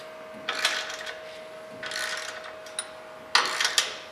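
Socket ratchet clicking in three short strokes about a second and a half apart as it runs a lock nut down on a bolt.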